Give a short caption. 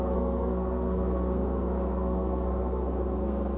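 Gong ringing in a steady, dense wash of many overlapping tones over a deep hum, its higher tones slowly fading away.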